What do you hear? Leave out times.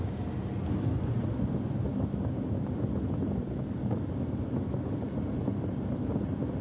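Steady road and engine noise inside a moving car's cabin.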